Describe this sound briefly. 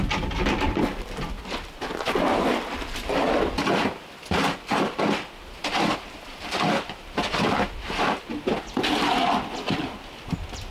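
A long-handled hoe chopping and scraping through wet mortar in a plastic sled tub, with repeated knocks and scrapes.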